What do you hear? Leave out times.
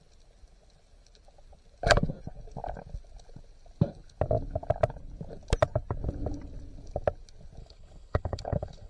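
Underwater sound picked up by a diver's camera.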